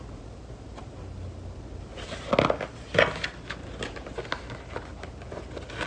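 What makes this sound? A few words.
book pages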